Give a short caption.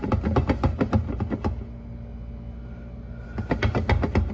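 Stainless frying pan with its glass lid being shaken on the stovetop to slide a sticking omelette loose.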